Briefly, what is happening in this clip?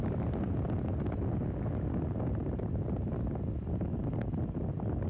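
Loud wind buffeting on the microphone: a dense, steady low rumble with frequent small crackles.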